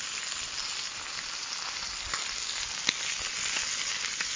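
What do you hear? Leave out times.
Campfire burning with a steady hiss and scattered crackles and pops.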